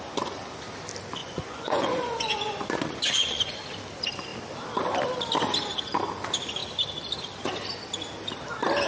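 Tennis ball being struck by rackets and bouncing on a hard court during a doubles rally: a series of sharp pops, some close together, some followed by a short falling tone.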